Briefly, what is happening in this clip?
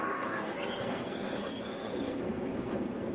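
Roller coaster trains of a travelling inverted steel coaster rumbling along the track amid fairground crowd noise.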